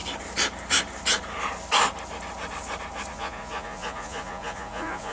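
German Shepherd mother panting while whelping, in quick breathy puffs about three a second, the loudest about two seconds in, then fewer and quieter.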